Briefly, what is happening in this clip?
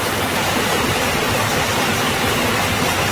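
Small mountain waterfall cascading over mossy boulders and splashing into a pool: a steady, full rush of falling water.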